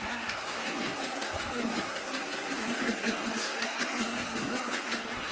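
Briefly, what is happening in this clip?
Steady buzz of an electric hair clipper's motor, with faint light clicks of scissors snipping hair over a comb.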